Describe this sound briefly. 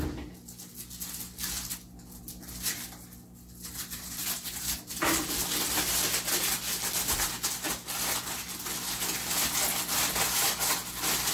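Tissue paper and plastic packaging rustling and crinkling as they are handled and unwrapped, with a few small knocks.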